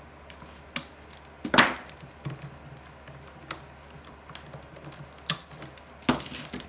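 Small bar clamps being loosened and taken off a glued-up wooden cutting board: scattered clicks and clacks of metal and wood, with a louder clack about one and a half seconds in and another near the end.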